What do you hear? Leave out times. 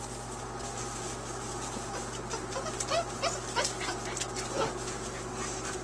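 Puppies scuffling and shuffling through wood-shaving bedding, with occasional short whimpers and sudden knocks, over a steady low hum.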